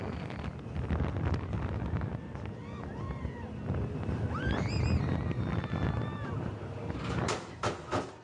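Steel roller coaster train rumbling along its track, with wind buffeting the microphone and riders shouting and screaming about halfway through. Near the end, three sharp clunks.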